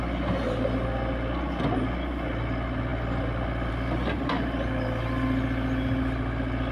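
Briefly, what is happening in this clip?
SDLG excavator's diesel engine running steadily while it digs wet mud, with a few sharp knocks from the working arm and bucket.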